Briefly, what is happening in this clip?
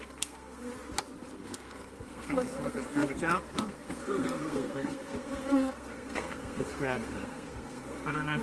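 Honeybees buzzing steadily around an open hive.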